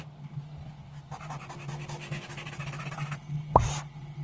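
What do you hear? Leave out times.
Brauberg paint marker scratching across paper: a rapid scribbling stretch, a few sharp clicks and knocks.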